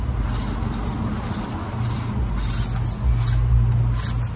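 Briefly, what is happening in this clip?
Axial SCX24 micro crawler on its stock motor creeping over rocks.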